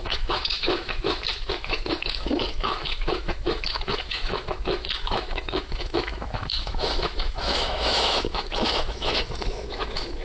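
Close-miked eating: a person biting and chewing braised pork rib, with wet smacking and many irregular small clicks, and a denser hissing stretch about eight seconds in.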